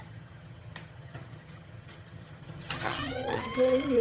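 A drawn-out vocal call with a wavering, sliding pitch, starting about three seconds in, over a steady low hum.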